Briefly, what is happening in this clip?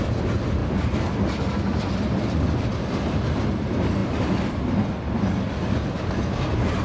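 Freight cars of a long freight train rolling past close by: a steady rumble and rattle of steel wheels on the rails, with scattered clacks as the wheels pass over the rail.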